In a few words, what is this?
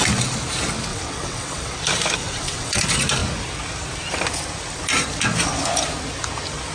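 tongs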